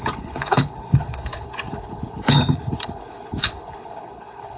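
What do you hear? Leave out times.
A 1/24-scale diecast model car being handled: small scattered clicks and clacks of its parts.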